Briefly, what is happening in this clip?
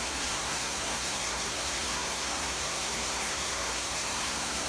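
Steady, even rushing of a small garden waterfall, mixed with falling rain.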